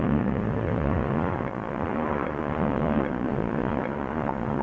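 Street traffic noise, with a bus engine's low hum dying away about a second in. Over it, the audible pedestrian signal ticks faintly and slowly, about once every three-quarters of a second.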